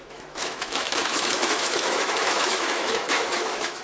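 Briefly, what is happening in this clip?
Dense, rapid mechanical clicking and clattering, many small clicks running together over a hiss.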